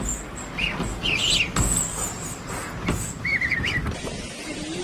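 Storm wind at hurricane strength gusting outside a window, with irregular buffeting surges and a few short, high, wavering squeals.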